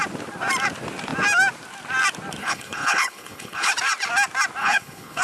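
A flock of geese calling in flight: many short, high-pitched honks and yelps from several birds at once, call after call.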